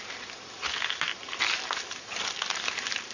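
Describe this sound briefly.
Footsteps crunching over dry forest floor and brushing through dry leaves and twigs: irregular crackling.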